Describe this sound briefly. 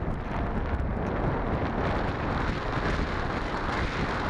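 Strong, steady wind rushing over the microphone of a camera mounted on a PZ Radian sailplane in flight.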